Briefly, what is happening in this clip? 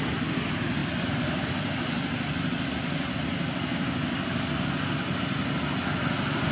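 Steady road traffic noise.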